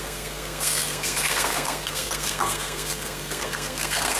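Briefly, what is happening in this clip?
Pages of a glossy CD booklet being turned and handled: a series of soft paper rustles and swishes.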